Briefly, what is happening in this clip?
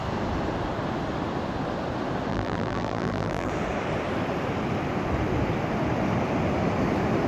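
Sea surf washing over a rocky shore.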